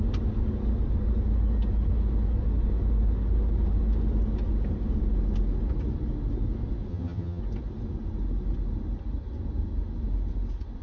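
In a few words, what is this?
car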